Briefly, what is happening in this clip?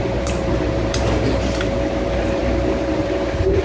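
Mouth and hand sounds of a man chewing and pulling apart dried red dates (jujubes).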